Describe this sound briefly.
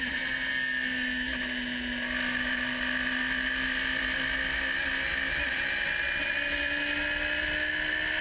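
Onboard sound of a Radical sports-prototype race car driven hard.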